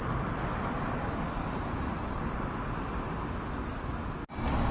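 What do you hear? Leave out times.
Steady city street traffic noise from passing cars, with no distinct pitched engine.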